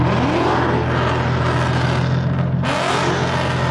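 A car engine revving hard twice, about three seconds apart, each rev climbing in pitch, over a steady low rumble.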